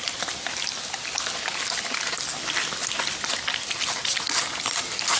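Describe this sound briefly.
Dog eating from a plastic bowl.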